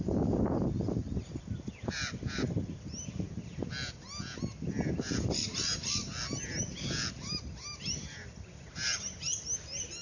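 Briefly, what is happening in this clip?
Birds calling in bursts of short, harsh notes repeated in quick series.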